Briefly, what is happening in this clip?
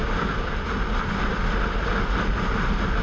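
Sport motorcycle cruising at highway speed: its engine runs with a steady low hum under a constant rush of wind and road noise.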